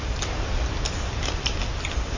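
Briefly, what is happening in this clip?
Small scattered clicks and crackles of blue swimming crab shells being picked and pulled apart by hand, with chewing.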